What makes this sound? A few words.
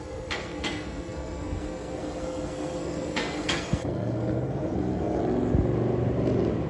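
ambience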